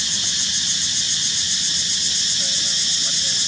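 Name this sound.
insects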